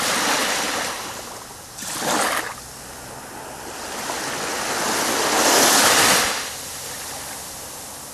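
Small waves washing up on a beach, in swells that rise and fall: a short surge about two seconds in and the loudest wash around six seconds in.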